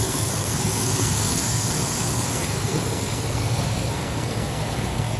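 Steaks and garlic sizzling steadily in a hot cast iron skillet over a wood fire.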